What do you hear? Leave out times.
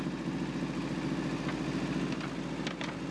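Small engine running steadily at a constant speed, its pitch sagging briefly a few times.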